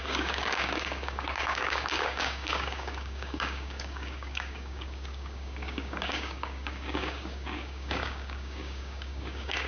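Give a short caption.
Biting and crunching a chocolate-and-caramel-drizzled pretzel close to the microphone.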